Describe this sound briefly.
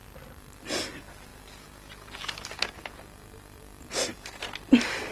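A person sobbing: about a dozen short, catching cries and breaths, separated by pauses.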